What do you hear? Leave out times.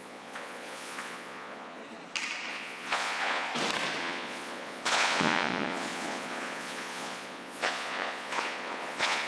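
Hockey shooting drill: repeated sharp knocks and thuds of sticks and pucks, with pucks hitting goalie pads, the boards and the net, and skate blades scraping the ice.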